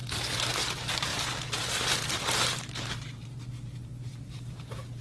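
Thin plastic bag crinkling as a T-shirt is handled and pulled out of it; the crinkling stops about two and a half seconds in.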